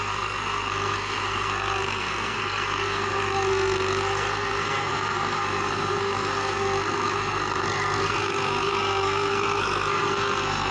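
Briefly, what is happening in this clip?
A Fiat 640 tractor's four-cylinder diesel engine runs steadily under load as it pulls a tillage implement across the field.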